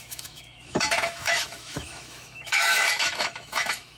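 Metal brake caliper clinking and clattering against a steel jack stand as it is set down, several sharp clinks with a louder, briefly ringing clatter about three seconds in.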